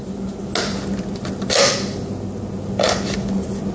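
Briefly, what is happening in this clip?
Spartan Blades Horkos knife snapped in and out of a custom-moulded Kydex sheath.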